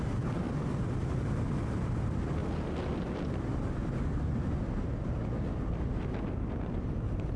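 Wind rushing over the microphone of a riding Kawasaki Z900RS at cruising speed, with the bike's inline-four engine running steadily underneath.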